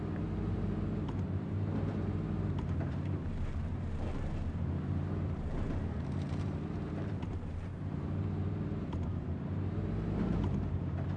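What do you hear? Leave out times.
RC scale Toyota Land Cruiser crawler's electric motor and drivetrain whining as it crawls over rough dirt.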